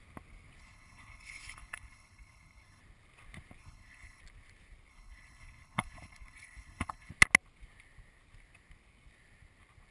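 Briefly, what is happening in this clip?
Mountain bike riding down a dirt singletrack: a steady rumble of knobby tyres on packed dirt and rock, broken by sharp rattles and knocks from the bike over bumps.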